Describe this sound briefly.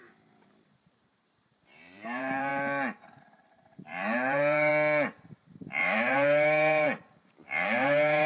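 Cattle mooing: one faint moo.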